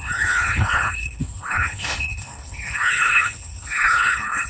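Crows cawing, about four harsh calls spaced a second or so apart.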